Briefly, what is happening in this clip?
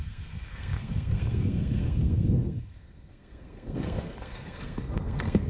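Skis scraping and swishing over packed snow in a series of turns, each turn a loud hissing swoosh, under heavy wind buffeting on the camera microphone.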